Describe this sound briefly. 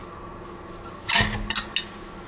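Small metal parts clinking as they are handled.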